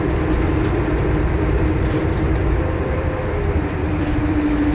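Cabin noise inside a moving 2022 Nova Bus LFS HEV hybrid transit bus: a steady low rumble from the road and drivetrain, with a humming tone that steps down in pitch in the second half.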